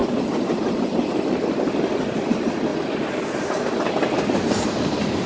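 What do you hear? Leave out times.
Freight cars (boxcars, covered hoppers and tank cars) rolling past on steel wheels: a steady rumble with clickety-clack from the wheels on the rails. It swells and eases as the cars go by.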